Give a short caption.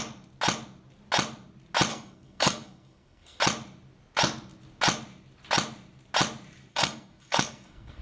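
Gas blowback airsoft gun firing.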